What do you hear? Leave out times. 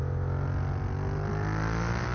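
Yamaha sport bike engine at hard throttle on a racetrack, its pitch climbing in long sweeps and falling back several times as the rider changes gear and brakes for corners, over a steady low rumble.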